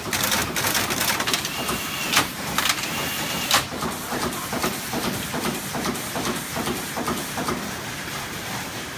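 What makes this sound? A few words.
insertion machine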